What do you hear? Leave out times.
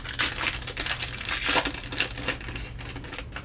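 Foil-lined wrapper of a Magic: The Gathering collector booster pack crinkling and tearing as it is ripped open by hand.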